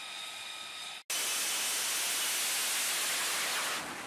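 F-35B's single F135 jet engine running with a steady high whine, then, after a sudden cut about a second in, a louder full-power roar as the jet makes its short takeoff run. Near the end the roar turns gusty, with wind buffeting.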